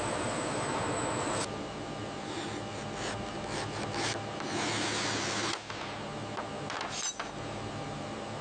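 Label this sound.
machinery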